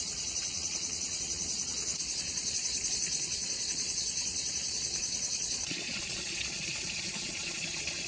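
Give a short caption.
Dense, steady high-pitched insect chorus.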